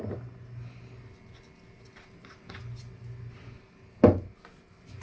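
Kitchen handling sounds as a raw steak is seasoned and turned on a wooden cutting board, pepper shaker in hand: small taps and rubs, then one sharp knock about four seconds in, the loudest sound.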